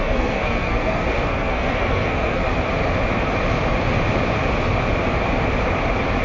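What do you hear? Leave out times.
Steady street traffic noise: an even low rumble with a hiss over it, with no distinct events.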